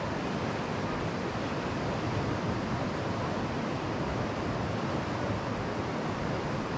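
Fast-flowing river rushing steadily past, a constant even wash of water noise with no breaks.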